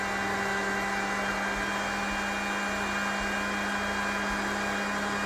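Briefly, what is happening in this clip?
Electric countertop blender motor running steadily as it purees cooked potato and leek soup.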